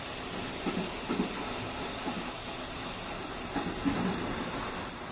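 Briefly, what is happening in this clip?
JR West 221 series electric train running, heard from inside the front cab: steady running noise broken by irregular low thuds as the wheels pass over rail joints.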